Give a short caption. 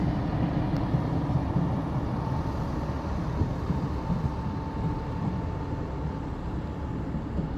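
Class 158 diesel multiple unit moving through the station, its underfloor diesel engines running with a steady whine above them.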